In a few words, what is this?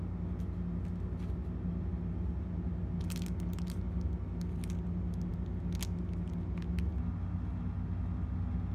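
safety eyes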